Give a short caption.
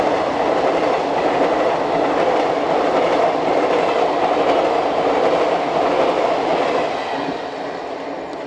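A fast train running through at speed without stopping sounds its horn.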